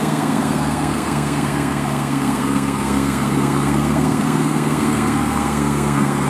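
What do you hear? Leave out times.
Diesel engine of a hydra mobile crane running steadily.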